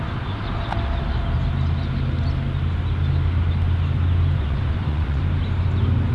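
Steady low hum of a motor vehicle's engine running nearby, over a constant rushing outdoor noise; the hum grows stronger about one and a half seconds in.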